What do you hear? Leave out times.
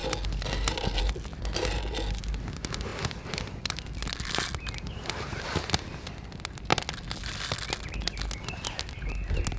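Kalita wooden-box hand coffee mill being cranked, its burrs crunching roasted coffee beans in a dense, crackling rattle.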